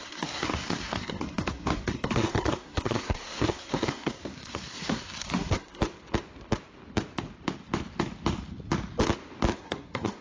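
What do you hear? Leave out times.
Aerial fireworks going off shot after shot: a rapid string of sharp bangs.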